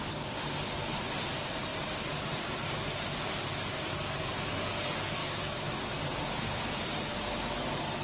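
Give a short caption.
Machinery of a dog food production line running steadily: an even mechanical noise with a constant motor and fan hum.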